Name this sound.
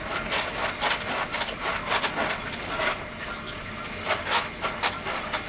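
chirp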